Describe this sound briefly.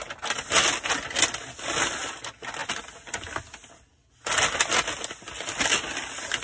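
Paper and cardboard takeout packaging rustling and crinkling as it is handled and opened.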